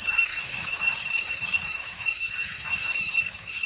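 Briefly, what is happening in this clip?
Steady, unbroken high-pitched insect drone in several even tones, typical of a cicada chorus.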